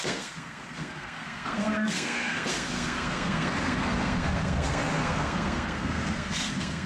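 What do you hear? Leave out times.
Plywood sheet being shifted and knocked into line on a 2x4 wooden frame on a concrete floor: irregular wooden knocks and scrapes.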